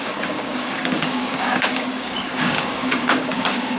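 Commodore C2N Datasette tape drive running as it records a program to cassette: a faint, steady hum with a few light clicks.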